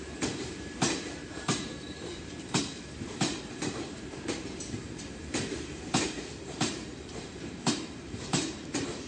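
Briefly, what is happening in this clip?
Garib Rath Express passenger coaches rolling slowly past the platform, their wheels clicking over the rail joints in a steady clickety-clack over a low rumble.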